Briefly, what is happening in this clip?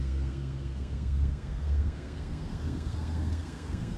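A motor vehicle going by on a wet road.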